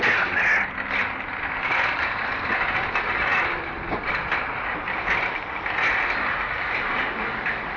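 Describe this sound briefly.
Shopping cart being pushed.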